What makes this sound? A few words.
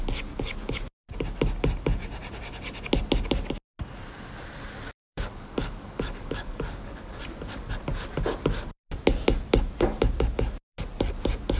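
stylus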